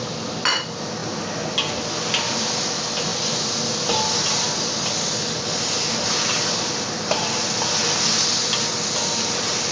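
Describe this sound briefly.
Beef and sliced onion sizzling in a wok while being stir-fried, a metal spatula scraping and clinking against the wok.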